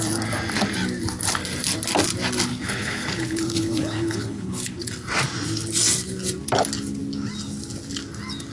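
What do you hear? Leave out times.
Dried, salted bokkoms (mullet) being cleaned by hand: the stiff skin and flesh tear and crackle in irregular bursts, with a couple of sharp cracks.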